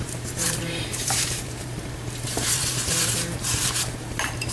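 Soft rustling and light handling noises as fresh basil leaves are put into a food processor bowl, with one sharp click near the end, over a low steady hum.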